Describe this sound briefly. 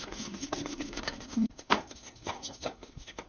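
Hand scraper scraping paint off a bicycle's front fork leg in quick, irregular strokes, metal rasping on metal.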